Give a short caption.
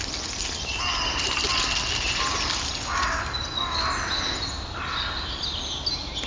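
Several small songbirds singing and calling, with short trills and repeated high notes coming and going, over a steady low rumble.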